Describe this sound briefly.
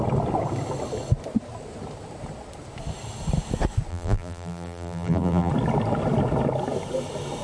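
Scuba diver breathing through a regulator underwater: a short hiss on each inhale.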